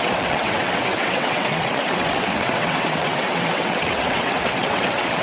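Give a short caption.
River water rushing steadily over a rippling, fast-flowing stretch.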